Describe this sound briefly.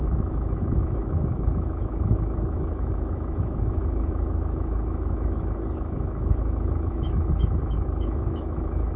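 Vehicle running with a steady low rumble and a faint hum as it moves slowly along a dirt road.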